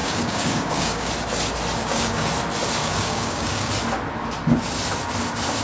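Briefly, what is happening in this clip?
A 4-inch paint roller loaded with wet paint rolling up and down over primed vinyl wallpaper.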